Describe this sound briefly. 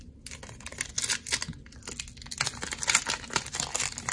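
Plastic wrapper of a 2021 Panini Chronicles Soccer cello pack crinkling and tearing as it is pulled open by hand.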